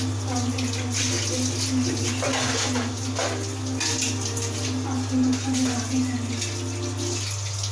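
A steady low hum with a faint wavering voice-like tone over it and a few sharp clinks of kitchen utensils.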